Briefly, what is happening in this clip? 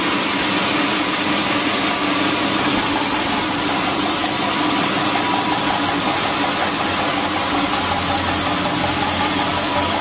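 Large band sawmill running steadily, its blade sawing lengthwise through a squared timber to cut off boards. It makes a loud, even machine noise with a steady hum.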